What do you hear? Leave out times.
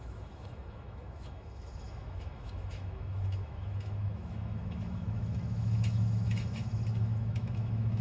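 Cold Steel 1796 light cavalry sabre cutting plastic soda bottles.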